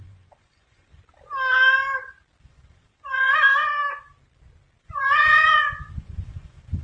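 Tabby cat meowing three times, each call about a second long, followed by a low rumbling noise near the end.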